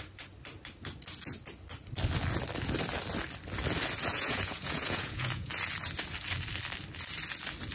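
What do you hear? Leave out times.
Plastic food packaging being handled, torn open and crinkled. It starts with a quick run of sharp clicks.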